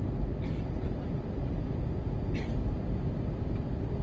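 Airplane cabin noise in flight: a steady low rumble of engines and rushing air.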